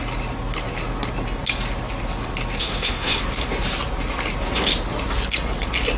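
Close-miked chewing of flaky puff-pastry butterfly pie: scattered crisp crackles and crunches. A steady low hum runs underneath.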